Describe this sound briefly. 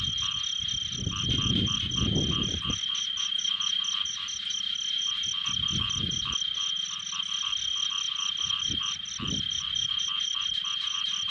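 A steady, high-pitched chorus of frogs calling, with a fast pulsing trill.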